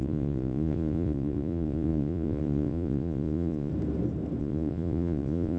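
Steady low drone of jet engines and rushing air inside a passenger airliner's cabin during the climb after takeoff.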